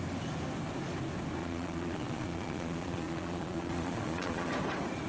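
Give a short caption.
A New Holland E385 excavator's diesel engine running steadily under load as the machine swings and works, over a steady rush of water.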